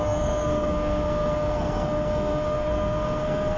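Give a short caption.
Kawasaki ZX-10R inline-four with an SC-Project exhaust running at steady riding revs, heard from on the bike with heavy wind rush.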